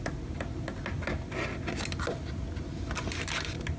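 Sheets of a scrapbook paper pad being turned one after another: faint paper rustles with scattered light ticks as the pages flip over.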